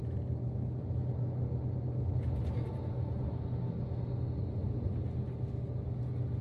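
Steady low rumble of engine and road noise heard from inside a vehicle moving at highway speed.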